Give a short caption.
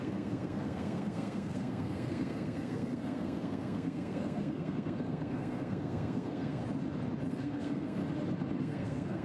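A double-stack intermodal train rolls past with steady wheel and rail noise.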